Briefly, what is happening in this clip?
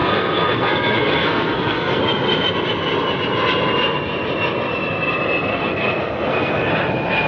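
A Fairchild Republic A-10C Thunderbolt II flying past, its two General Electric TF34 turbofan engines giving a loud jet rush with a high whine that slowly falls in pitch as the aircraft draws away.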